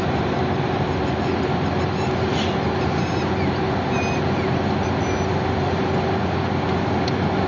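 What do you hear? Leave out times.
Engine and tyre-on-road noise heard from inside a vehicle's cabin while driving at speed, a steady drone that grows slightly louder over time. A few faint light clicks or rattles come through now and then.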